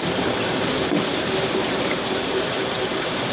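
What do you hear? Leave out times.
Steady hiss like running water under a faint steady hum, broken by about seven sharp knocks and clicks at irregular moments.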